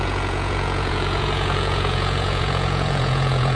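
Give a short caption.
Mahindra Arjun Novo 605 tractor's turbo-diesel engine, fitted with a modified fuel pump, running steadily under load while pulling a cultivator through the soil.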